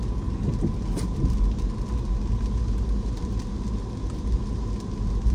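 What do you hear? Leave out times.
Car driving in the rain: a steady low rumble of the car on the road, with rain falling and scattered short ticks of raindrops.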